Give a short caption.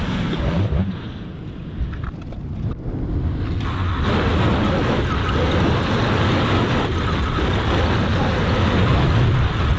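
Diesel engines of heavy earthmoving machines, a crawler dozer and an excavator, running steadily under load.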